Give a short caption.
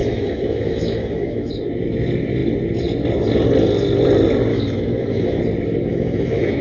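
250 cc motorcycle engine running while riding, with wind buffeting the microphone.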